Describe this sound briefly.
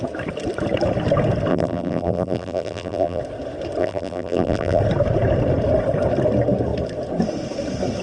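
Muffled underwater noise picked up by a camera in a waterproof housing.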